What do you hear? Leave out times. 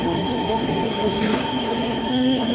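Metro train carriage in motion: the electric traction drive gives a whine that rises slowly in pitch as the train picks up speed, over steady high-pitched tones.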